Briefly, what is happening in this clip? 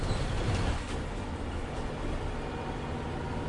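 MAN A22 Euro 6 city bus with Voith automatic transmission heard from inside the cabin while under way: the engine and drivetrain run steadily over road noise.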